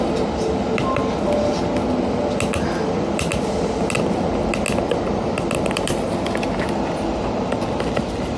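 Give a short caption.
Fingers and fingernails handling a small cardboard toy-bus box, giving a string of sharp, irregular clicks and taps over a steady background hum.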